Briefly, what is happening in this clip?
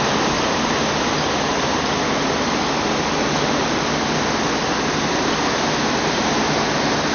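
Hotel room air conditioner running: a steady, even rush of air noise with a faint low hum beneath it.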